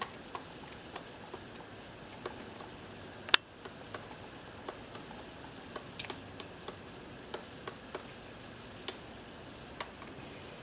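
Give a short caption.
Pileated woodpecker excavating into a tree trunk.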